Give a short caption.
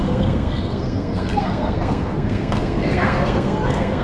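Busy indoor sports hall with a wooden floor: short sharp knocks and thuds at irregular intervals, echoing in the large room, with voices in the background.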